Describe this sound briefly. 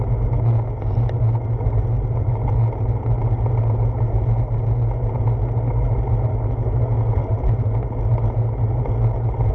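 Steady, deep wind rumble buffeting the microphone of a handlebar-mounted GoPro Hero 4 on a moving bicycle.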